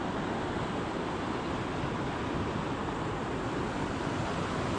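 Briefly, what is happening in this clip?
Rocky river rushing over boulders: a steady, unbroken noise of running water.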